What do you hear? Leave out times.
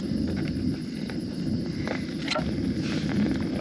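Crickets chirping in a fast, even pulse over a steady low rumble of breeze on the microphone.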